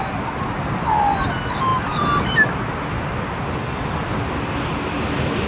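Distant EMD 'Bulldog' diesel locomotives running light engine on approach, a low rumble growing slightly louder near the end. A few short bird chirps sound over it in the first three seconds.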